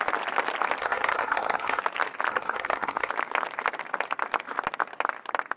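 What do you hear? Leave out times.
Audience applauding.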